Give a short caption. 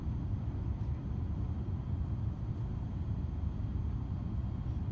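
Jet airliner cabin noise on the landing approach: a loud, steady low rumble of the engines and airflow past the fuselage, heard from a window seat.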